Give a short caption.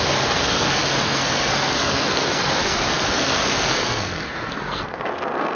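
Onboard sound of a ParkZone Radian electric RC glider. Its motor runs with a thin, steady high whine.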